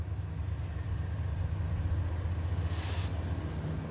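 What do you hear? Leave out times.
A CSX GE C40-8 diesel-electric locomotive and a trailing EMD SD40-2 passing at close range, their diesel engines running in a low rumble that swells as they come by. Several short hisses of air break through, typical of a freight train's air brake system.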